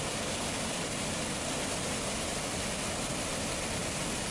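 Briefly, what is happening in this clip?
Water pouring steadily over a low stone weir into a foaming pool: a loud, even rush of falling water.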